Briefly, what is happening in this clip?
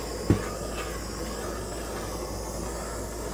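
Small handheld torch burning with a steady hiss as its flame is played over wet acrylic paint.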